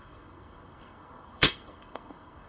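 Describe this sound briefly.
Moxie Scorpion slingshot fired with steel ammo: the bands and pouch snap forward on release with one sharp, loud crack.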